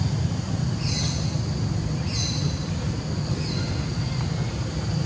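Outdoor ambience: a steady low rumble, with a bird's short high chirp repeated four times, about every second and a half.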